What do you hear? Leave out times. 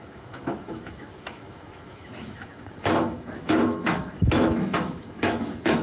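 About a dozen sharp knocks, each with a brief ring, as a cloth is slapped and wiped across the sheet-metal bonnet of a Swaraj 843 XM tractor.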